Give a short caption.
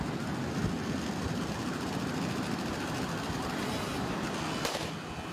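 Loud, steady rush of wind and road noise from a fast-moving vehicle.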